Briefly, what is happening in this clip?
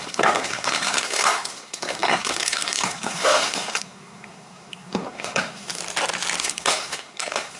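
Packaging being handled during an unboxing: a plastic-coated wrapper crinkling and tearing, with a cardboard box and styrofoam insert rustling and clicking as they are moved.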